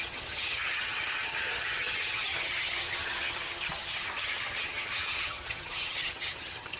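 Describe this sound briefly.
Water spraying from a hose spray nozzle, rinsing a small dog's wet coat in a steady hiss.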